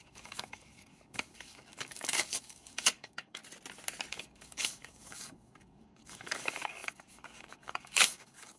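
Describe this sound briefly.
A paper envelope being opened and its voucher and cards pulled out and handled.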